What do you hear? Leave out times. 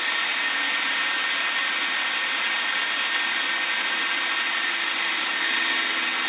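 Makita angle grinder running steadily with an aluminum oxide sanding disc, sanding the cut end of a glass bottle, together with a shop vac drawing off the glass dust.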